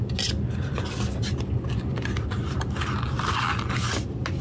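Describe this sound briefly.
Plastic packaging crinkling and tearing as album packs are opened, with light clicks and taps from handling the photocards.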